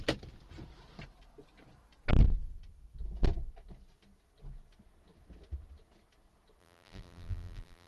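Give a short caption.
Road and engine noise inside a moving car, dying away as the car slows to a stop. A few sharp clicks follow.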